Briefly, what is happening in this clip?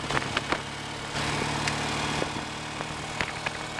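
BSA A65 650 cc parallel-twin engine, freshly rebuilt and being run in, pulling away.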